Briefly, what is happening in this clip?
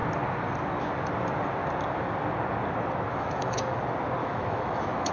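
Steady, even background noise of a building site, with a few light metallic clicks as a hex key is worked on a bolt of a bus bar joint.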